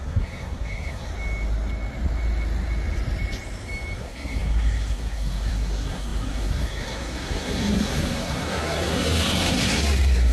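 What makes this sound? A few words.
reversing alarm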